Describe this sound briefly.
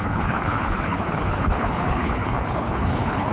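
Distant roar of an Airbus A350-900's Rolls-Royce Trent XWB jet engines on landing approach, a steady rushing noise slowly growing louder.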